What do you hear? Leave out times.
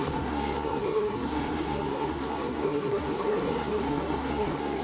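Motorboat engine running steadily at speed, heard from on board, holding one even pitch over a constant rush of wind and water.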